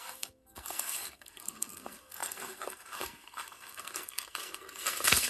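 Crinkling and rustling of a diamond painting canvas and its clear plastic protective film as it is slid out of its cardboard kit box and unrolled, in irregular bursts, loudest about five seconds in.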